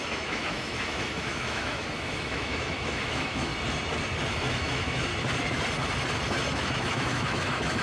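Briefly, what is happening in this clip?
Freight train of container flatcars rolling past: a steady rumble of steel wheels on the rails.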